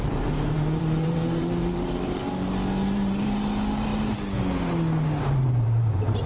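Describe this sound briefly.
LS/VTEC turbocharged Acura Integra's four-cylinder engine heard from inside the cabin while driving.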